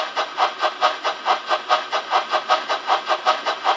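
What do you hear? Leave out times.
DCC sound decoder in a Trix model of DB class 01 steam locomotive 01 118 playing steam exhaust chuffs through the model's small speaker.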